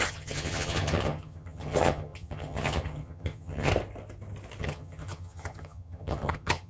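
Plastic wrapping crinkling as a wrapped camera cleaning kit is handled, then scattered clicks and knocks as items are picked up and moved.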